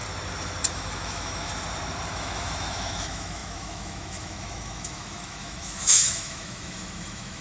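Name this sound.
diesel locomotive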